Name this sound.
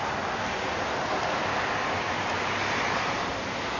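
ambient noise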